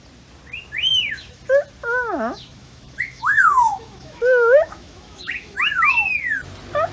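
African grey parrots whistling: a string of separate rising-and-falling whistles, about one a second, some swooping down low at the end.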